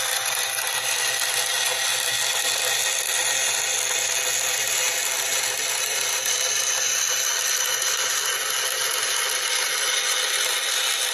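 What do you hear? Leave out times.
Small electric motor and plastic gears whirring steadily.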